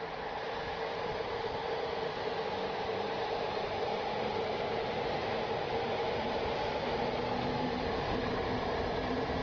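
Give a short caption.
CFR class 060-EA electric locomotive passing close by with a passenger train.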